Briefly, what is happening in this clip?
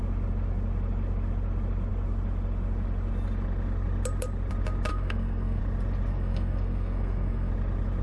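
Steady low rumble of a semi-truck's engine and road noise inside the moving cab.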